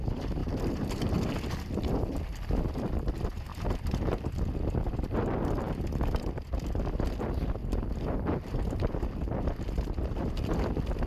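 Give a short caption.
Wind rushing over the camera's microphone as a mountain bike descends fast over a dirt trail, with the tyres rolling on the dirt and frequent knocks and rattles from the bike over the rough ground.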